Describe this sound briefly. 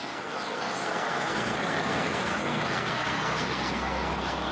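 Many small birds chirping continuously.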